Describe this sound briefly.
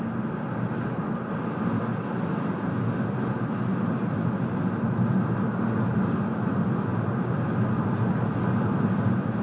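Steady road noise inside a moving car: tyres and engine running without a break.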